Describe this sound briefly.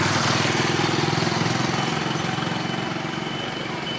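Passing road traffic, its noise swelling and fading as vehicles go by.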